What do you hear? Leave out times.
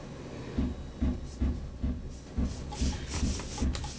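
Paper and cardstock being handled on a cutting mat: scattered light taps and rustles as the pieces are set down and pressed.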